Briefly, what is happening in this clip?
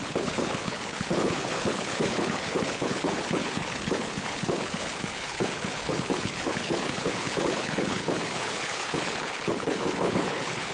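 Piromax PX Pro 7 firework battery firing.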